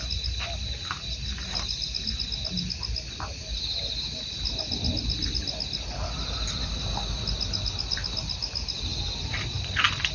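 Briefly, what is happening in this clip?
A cat chewing and crunching capelin, with sharp irregular crunches, over steady chirping of crickets.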